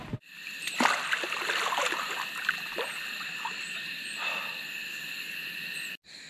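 Evening chorus of frogs and insects, a steady high-pitched drone with a few short chirps, over faint splashes of water from a person sitting in a flooded creek.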